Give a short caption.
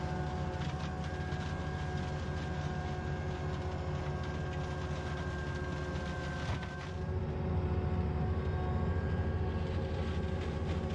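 Tractor engine running steadily while a tractor-mounted flail hedge cutter's head spins and chops through an overgrown hedge, a steady whine over a dense crackle of snapping branches.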